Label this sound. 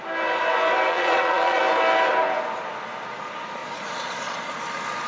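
train horn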